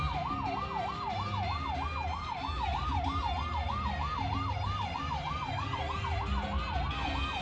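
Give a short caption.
A siren in a fast yelp.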